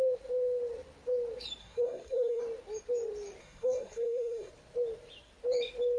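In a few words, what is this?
bird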